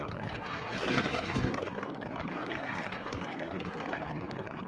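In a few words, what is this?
wind noise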